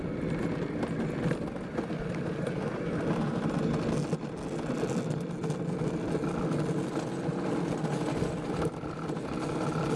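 Wheels of a luge cart rolling fast down an asphalt track, making a steady, rough rumble.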